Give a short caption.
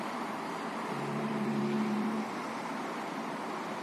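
Steady road traffic noise from a busy multi-lane highway.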